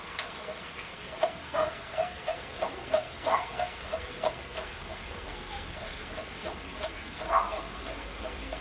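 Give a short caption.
Hand assembly of metal parts on a single-cylinder 1115 diesel engine block: scattered sharp metal clicks and clinks.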